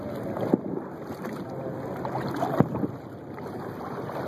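Two sharp pops of distant fireworks going off, about one and three seconds in, the second louder, over a steady wash of water and wind noise around a kayak.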